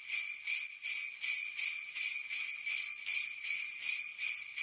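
Sleigh bells shaken in a steady rhythm, about three shakes a second.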